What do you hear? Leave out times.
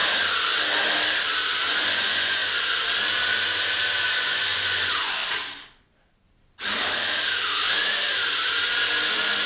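WLtoy V333 quadcopter's four small brushed motors and propellers whining in flight, the pitch wavering up and down with throttle.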